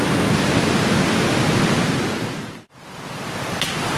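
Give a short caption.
Steady rushing of river rapids, fading out and back in several times.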